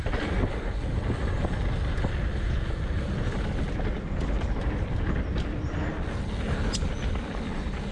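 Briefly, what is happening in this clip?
Mountain bike ridden down a dirt singletrack: wind buffeting the camera microphone over the rumble of knobby tyres on dirt, with scattered clicks and rattles from the bike.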